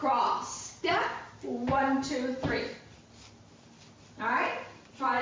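A woman speaking in short phrases with brief pauses between them.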